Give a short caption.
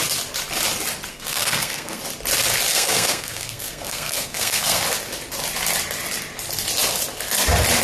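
A thin clear plastic bag crinkling and rustling in irregular bursts as it is pulled off a dancing cactus toy.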